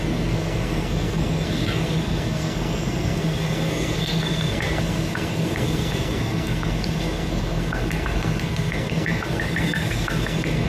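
Thick sweet soy sauce dripping from an upturned bottle into a stainless-steel bowl of sliced beef: a few scattered small drips about four seconds in, then a quick run of drips near the end, over a steady low hum.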